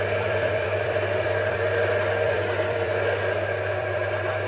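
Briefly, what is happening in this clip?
Small bench metal lathe running at a steady speed: a constant motor hum with a steady higher whine, as a boring bar cuts inside the bore of a cast aluminium part spinning in the chuck.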